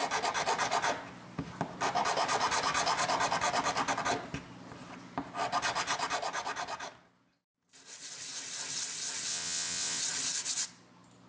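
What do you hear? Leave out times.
A small metal hand file rasping in quick back-and-forth strokes across a red 3D-printed plastic miniature base in three short bouts.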